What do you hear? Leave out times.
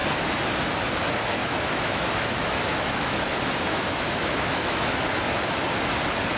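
Victoria Falls: a steady, even rush of falling water.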